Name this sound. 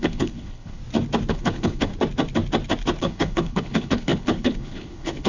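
felting needle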